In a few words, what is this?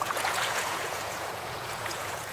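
waves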